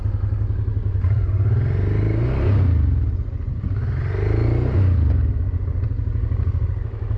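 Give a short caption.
Honda motorcycle engine running at low revs in gear as the bike is inched around on a steep slope.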